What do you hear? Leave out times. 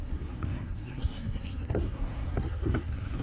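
Steady high-pitched insect drone with scattered footsteps on wooden stairs and a constant low rumble.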